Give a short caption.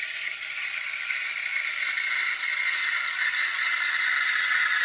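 Rocket espresso machine's steam wand submerged in a stainless steel pitcher, heating milk without foaming it: a steady hissing screech that grows louder as it goes.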